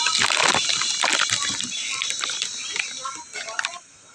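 Rustling and light crackling of katuday leaves, stems and flowers handled close to the phone: a run of small clicks and rustles that thins out and goes nearly quiet near the end.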